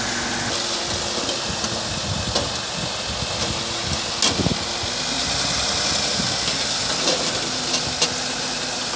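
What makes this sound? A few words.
dump truck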